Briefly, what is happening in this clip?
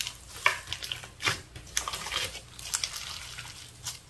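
Hands kneading, squeezing and pressing a large lump of glossy slime mixed with glitter and small beads, giving irregular clicks and pops.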